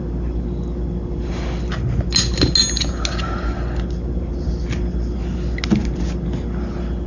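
Two sharp, ringing clinks about two and a half seconds in, a small glass gel polish pot or its lid being handled and set down, followed by a couple of faint taps. A faint steady hum runs underneath.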